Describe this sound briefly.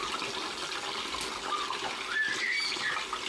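Meat boiling in pans of stock on the stove, a steady bubbling hiss, with a slotted metal spoon now and then clinking and scraping against the pan as pieces are lifted out.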